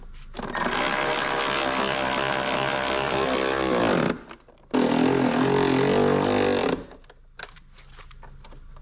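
Milwaukee cordless ratchet running in two bursts, about three and a half seconds and then about two seconds long, tightening a bolt at a car battery. The motor's pitch drops at the end of the first burst as it takes up the load of the tightening bolt.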